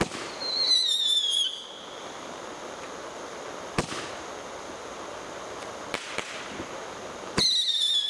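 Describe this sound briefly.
Crazy Diamonds Roman candle firing.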